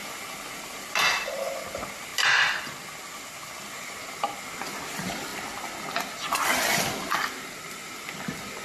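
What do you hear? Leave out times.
Lamb chops and a watery tomato masala stirred with a wooden spoon in an aluminium pressure cooker, with soft scraping and sloshing.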